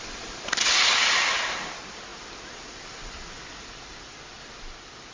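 The last pulse of a hippopotamus's honking call, then a short rushing, breathy blast about half a second in. After that comes steady hiss until the next call.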